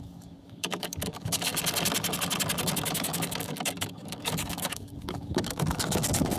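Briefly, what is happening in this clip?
Quarter-inch ratchet clicking in long, fast runs as 10mm bolts on a plastic lower dash panel are backed out.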